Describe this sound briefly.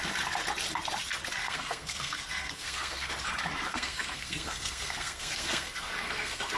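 Several blue American Staffordshire terriers playing rough in the spray of a garden sprinkler, with dog noises over a steady hiss and splash of water.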